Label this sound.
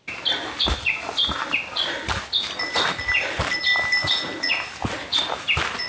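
footsteps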